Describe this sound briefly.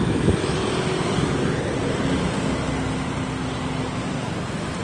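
Roadside traffic: a steady wash of passing cars and engines.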